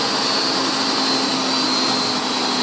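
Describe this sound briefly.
Automated Lodal side-loader garbage truck's engine running while the truck stands at the curb.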